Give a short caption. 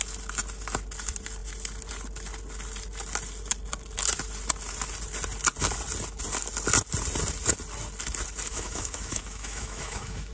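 Plastic bubble wrap crinkling and crackling as it is pulled off a small parcel by hand, with irregular sharp crackles throughout.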